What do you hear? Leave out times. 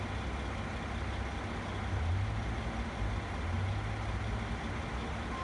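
Heavy construction machinery engine running steadily.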